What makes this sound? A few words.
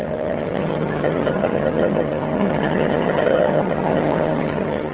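vehicle engine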